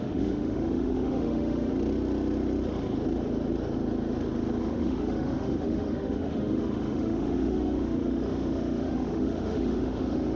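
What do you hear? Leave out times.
Predator 212 single-cylinder engine on a riding mower running steadily under load as the mower drives along a trail, its pitch wavering a little with the throttle.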